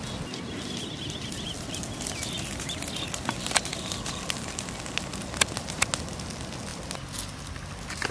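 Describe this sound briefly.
Open fire of dry brush and palm fronds burning around oil tins, crackling and popping throughout.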